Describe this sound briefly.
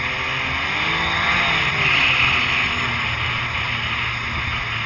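Mini jet boat running under power on a small river: a steady engine drone over the rush of its jet wash and spray. The engine pitch dips and climbs back several times.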